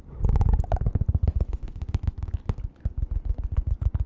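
Close-miked ASMR trigger sounds: a fast, dense patter of clicks and taps over low thumps on the microphone, loudest about half a second in.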